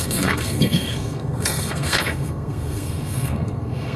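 Hymnal pages being turned and handled: a handful of short papery rustles in the first half, over a steady low hum.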